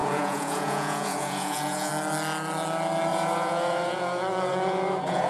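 A pack of BMW E36 rallycross cars racing, several engine notes overlapping and held fairly steady.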